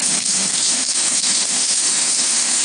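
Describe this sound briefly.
Steady rain falling on wet asphalt and grass: an even hiss full of close, tiny drop hits, with no letup.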